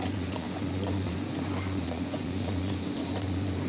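A hand band-clamp tightening tool clicking and tapping as a metal band is drawn tight around a high-pressure rubber hose at its coupling. A steady low hum runs underneath.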